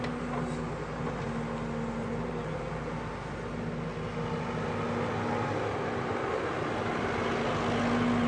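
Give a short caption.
Caterpillar hydraulic excavator's diesel engine running steadily as the bucket digs soil, swelling louder at times.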